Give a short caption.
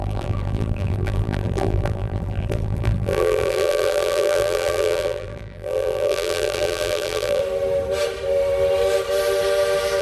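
Steam locomotive's chime whistle blowing several notes together.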